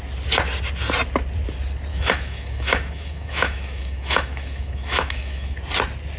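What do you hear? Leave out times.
Large knife slicing a cucumber on a wooden cutting board.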